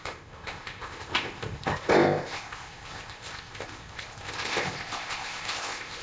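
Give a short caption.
Plastic wrapping crinkling and rustling as it is cut with scissors and pulled off a flat packaged print, with scattered clicks.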